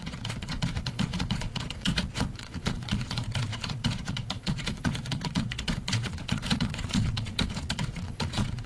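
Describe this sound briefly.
Computer keyboard being typed on quickly and at random: a fast, irregular stream of key clicks.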